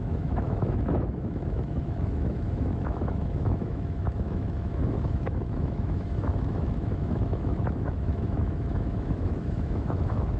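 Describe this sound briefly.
Car ferry under way: a steady low rumble from the ship's engines, with wind buffeting the microphone in gusts. A faint steady whine sits above the rumble.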